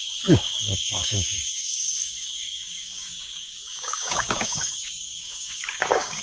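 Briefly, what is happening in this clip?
A steady chorus of night insects, crickets, chirring high over the swamp.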